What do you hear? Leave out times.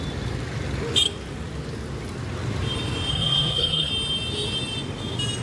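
Road traffic crossing at a level crossing.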